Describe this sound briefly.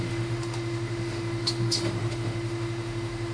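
Steady low electrical hum with a fainter high tone above it, over which a computer mouse clicks now and then.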